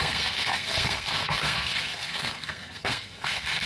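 Rustling and crinkling of a plastic padded mailer envelope being handled and its contents pulled out, with a few sharp crackles.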